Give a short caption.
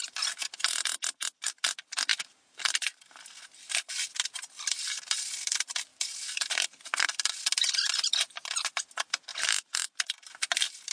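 Hand trowel and float scraping and rubbing over freshly packed deck mud, a sand and Portland cement mix, as a shower floor mud bed is screeded and smoothed, in repeated irregular gritty strokes with an occasional click of tool on tool.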